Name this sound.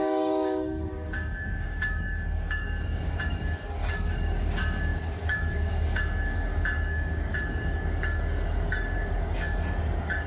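freight train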